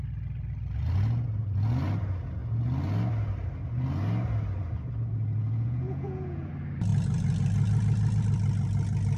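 Range Rover Classic's Rover V8 running with no exhaust fitted, idling and then blipped about five times, each rev rising and falling quickly, before settling back to a steady, louder idle near the end.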